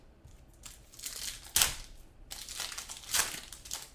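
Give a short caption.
Foil trading-card pack wrappers being torn open and crinkled by hand.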